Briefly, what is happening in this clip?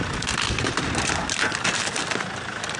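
Mitsubishi Delica four-wheel-drive van's engine running as it crawls slowly over rough rocky ground.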